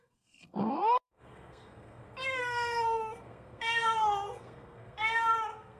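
A domestic cat meowing. There is a short rising call about a second in, then three clear meows about a second and a half apart.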